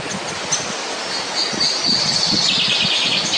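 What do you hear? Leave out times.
Great spotted woodpecker nestlings begging from the nest hole.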